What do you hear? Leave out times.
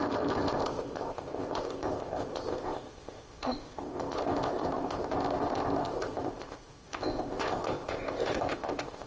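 Electric domestic sewing machine stitching a hem in cotton fabric. It runs in spurts, its motor whine rising and falling as the speed changes.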